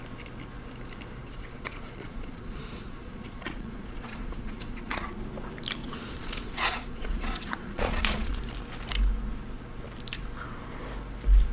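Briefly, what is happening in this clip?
Close-miked eating of a McDouble cheeseburger: biting and chewing.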